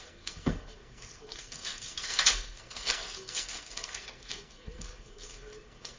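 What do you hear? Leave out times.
Foil trading-card pack wrappers crinkling and tearing open in bursts of crackle.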